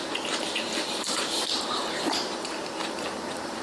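Close-miked chewing of a mouthful of baguette, with short wet mouth clicks and smacks, several in the first two seconds and thinning out after that.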